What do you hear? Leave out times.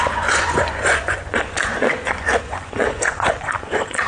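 A person chewing a mouthful of crunchy food close to the microphone: a papaya-salad meal eaten with raw leafy greens, giving runs of crisp crunches with brief pauses between bites.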